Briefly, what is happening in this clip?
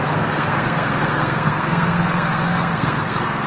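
Outdoor ambience with a steady low rumble and faint bird chirps, under the hoofbeats of a ridden horse.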